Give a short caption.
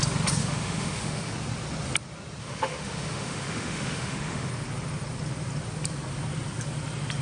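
Steady low hum of a motor vehicle engine running nearby.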